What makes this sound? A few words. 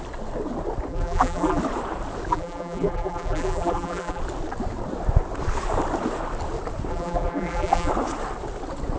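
kayak paddle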